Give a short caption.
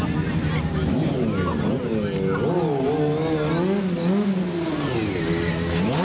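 Sport motorcycle engine revved hard during stunt riding, its pitch climbing and dropping again and again as the throttle is opened and closed.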